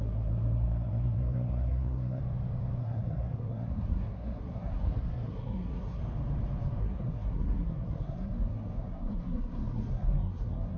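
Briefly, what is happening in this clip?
Scania P410 truck heard from the cab.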